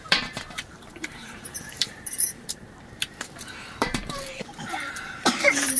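Scattered light clinks and taps of steel bowls and plates during a meal on the floor, with quiet voices in the second half.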